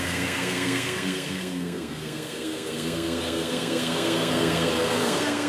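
Scag Cheetah zero-turn mower running under load while mowing grass, the engine's pitch stepping up and down in short jumps. The loudness drops suddenly near the end.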